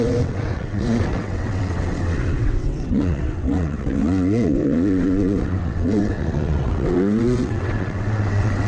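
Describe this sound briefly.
Yamaha YZ250X two-stroke dirt bike engine, revved hard and backed off over and over.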